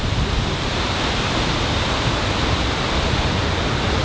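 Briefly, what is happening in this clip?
Wind blowing over an outdoor microphone: a steady, deep rush of noise with no break.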